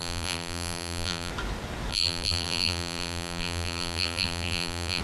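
Light metal-on-metal clinks from the cam timing gear being handled and fitted on the front of the camshaft: two sharp ringing clinks about two seconds in, then a few fainter ticks.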